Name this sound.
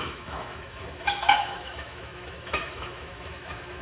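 mixing bowl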